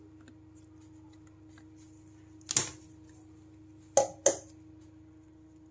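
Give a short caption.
Clear plastic blender jar knocking against the rim of a plastic bowl while thick banana batter is shaken out of it.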